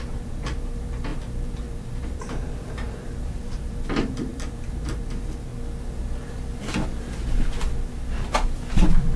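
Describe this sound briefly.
Unscrewing and handling a desktop computer case's side panel with a screwdriver.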